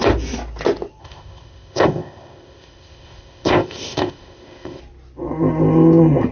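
Knife chopping on a wooden board, five sharp knocks at uneven intervals, with a brief low, steady-pitched sound just before the last knock.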